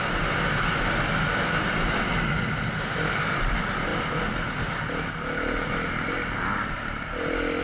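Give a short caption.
Motocross dirt bike engine running hard as the bike is ridden around a dirt track, its pitch rising and falling with the throttle.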